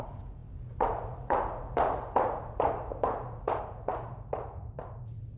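A regular series of about ten sharp, echoing strikes at roughly two a second: faint at first, loudest in the second second, then steadily fading away.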